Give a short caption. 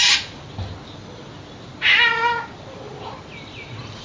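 Fork-tailed drongo calling in a string of separate calls, mimicking a cat's meow and the warning call of a Cape Robin-chat.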